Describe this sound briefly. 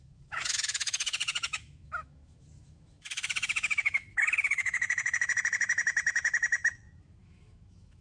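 White-crested laughingthrush calling loudly. Short chirps come between several long calls.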